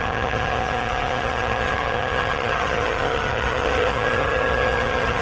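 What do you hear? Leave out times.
Heavy diesel earthmoving machinery working: a loud engine rumble with scattered knocks and rattles.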